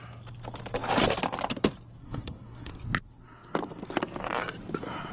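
Fishing gear being handled on a plastic kayak: a string of sharp clicks and knocks with rustling in between.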